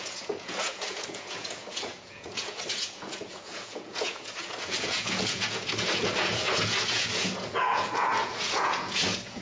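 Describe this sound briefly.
Small dogs giving short, high yips and whines over scuffling and rustling.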